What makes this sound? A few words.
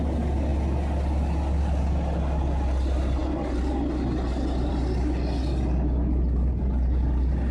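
motor grader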